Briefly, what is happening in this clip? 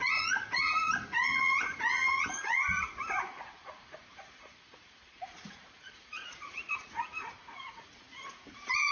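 Three-week-old American Bully puppies crying in a rapid string of short, high-pitched squeaky calls.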